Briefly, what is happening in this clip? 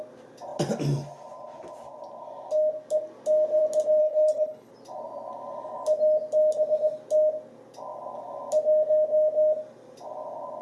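Morse code from an amateur radio transceiver in a CW contact: a single steady pitch keyed on and off in quick dots and dashes, with short patches of band hiss between some characters.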